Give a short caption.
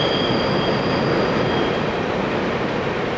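CP coal hopper cars rolling steadily across a steel deck truss bridge: a continuous, even rumble and rattle of wheels on rail, with faint high-pitched wheel squeals a few times.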